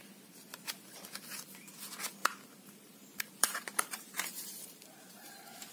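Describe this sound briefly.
Paper and thin cardboard being handled: the phone box's folded card insert and leaflet opened and leafed through, giving scattered crisp clicks and rustles.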